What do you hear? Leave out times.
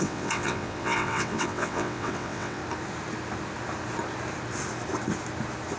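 Steel bolt of a Remington Model 11 shotgun being slid into its receiver by hand.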